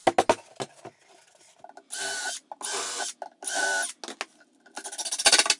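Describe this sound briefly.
Power tool fastening the glued-up box panels: a run of short sharp bursts.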